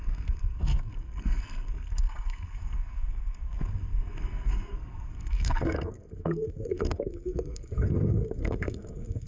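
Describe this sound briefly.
Sea water sloshing, splashing and gurgling around a camera going in and out of choppy waves, muffled when under the surface, with many irregular splashes and knocks.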